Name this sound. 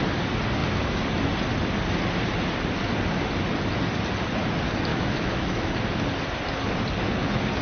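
rain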